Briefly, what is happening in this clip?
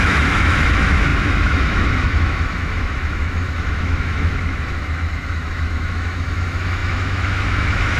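Honda CBR919RR sport bike at speed, heard from onboard as heavy wind rush on the microphone over the inline-four engine running underneath.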